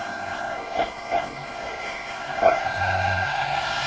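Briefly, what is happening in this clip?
Electric motor and propeller of a Dynam Hawksky RC glider on a 4-cell battery, whining steadily as the plane flies past.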